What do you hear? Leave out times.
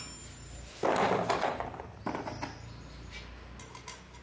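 Stainless steel kitchen press and its metal die discs being handled, metal knocking against metal in irregular clicks and knocks.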